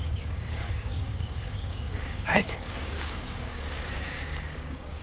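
Crickets chirping steadily, a faint high pulsing trill repeating a few times a second. About two and a half seconds in there is one short vocal sound.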